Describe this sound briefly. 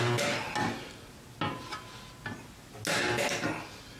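Lenco spot welder firing a series of spot welds on overlapping sheet steel.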